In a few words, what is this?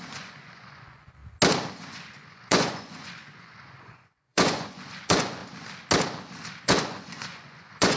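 machine gun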